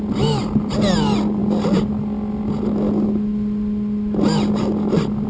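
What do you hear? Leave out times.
A steady electrical hum picked up by the parked FPV RC car's onboard camera, with several short bird-like chirps that sweep up and down in pitch scattered through it.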